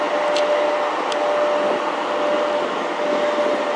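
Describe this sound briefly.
EP1M electric locomotive moving slowly.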